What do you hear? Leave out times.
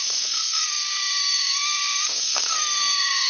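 An angle grinder with a cut-off disc cuts 3 mm steel plate, its motor whine wavering and dipping as the disc bites. It comes after a few light clicks and a short rough burst.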